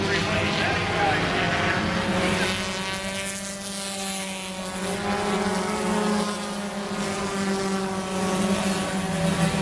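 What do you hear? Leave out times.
Several four-cylinder stock car engines running on a short oval track, their pitch rising and falling as cars pass.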